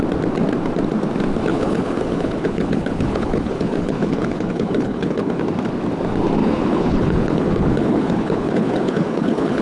Akti Miaouli, Chania, Greece - flaping in the wind
cloth screen flapping in the strong wind (sony d50)